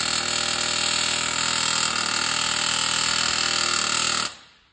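Pneumatic air hammer hammering rapidly and steadily against a heated rivet in a steel truck frame, driving the rivet out. The hammering stops about four and a half seconds in.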